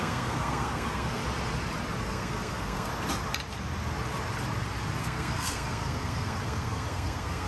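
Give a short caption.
Steady road traffic noise, the running of passing cars and buses, with a few short clicks and clinks over it.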